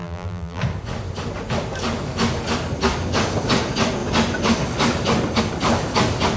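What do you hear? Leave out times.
Small narrow-gauge steam tank locomotive working under load: quick, even exhaust beats over a steady hiss of steam from open cylinder drain cocks.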